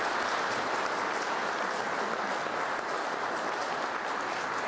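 Audience applauding, starting suddenly and holding steady throughout.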